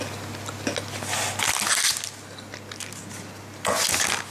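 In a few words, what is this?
plastic wrapper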